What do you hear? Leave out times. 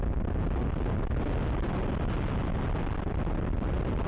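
Loud, steady wind noise buffeting the microphone, a constant rushing with no breaks, typical of riding a bicycle into the wind.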